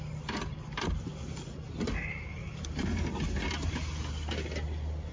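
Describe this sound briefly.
Rummaging in a cardboard box of neckties.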